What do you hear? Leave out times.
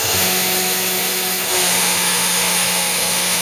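Belt-drive CNC milling machine face milling an aluminum plate with a 5/8-inch two-flute end mill at about 6,000 rpm and 90 inches per minute: a steady high-speed cutting whine with short dips where each pass ends.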